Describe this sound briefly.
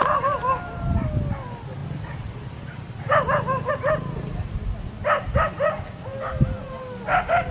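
A dog barking in quick runs of about three to five short yaps.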